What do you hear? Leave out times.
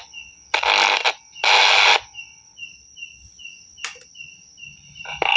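FM radio static: a steady hiss from a handheld receiver tuned to an empty frequency.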